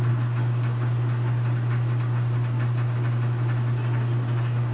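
42-inch Hampton Bay Littleton ceiling fan running on high: a steady low hum with faint, repeated ticking, noisy for its size.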